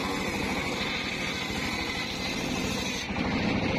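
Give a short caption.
Homemade engine-driven circular sawmill running steadily, its large blade ripping mahogany logs. A harsher high hiss comes and goes several times as wood is fed through the blade.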